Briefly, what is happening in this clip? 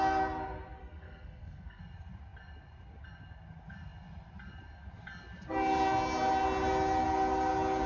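Norfolk Southern diesel freight locomotive's horn, a chord of several notes, sounding four blasts: short, long, short.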